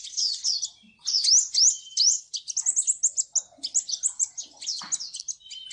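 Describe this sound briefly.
Sunbird singing: a long run of rapid, high-pitched chirps and fast twittering trills, note after note.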